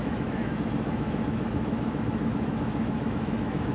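Steady low rumble with a noisy hiss over it, unchanging and without distinct knocks or horn blasts.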